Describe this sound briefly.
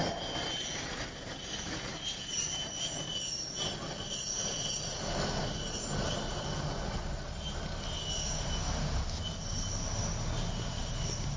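Steel wheels of a maintenance-of-way move squealing on the rails as it rolls past: several high-pitched squeal tones that waver and overlap.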